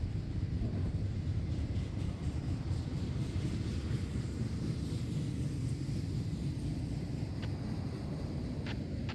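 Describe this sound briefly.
Freight train cars rolling past at close range.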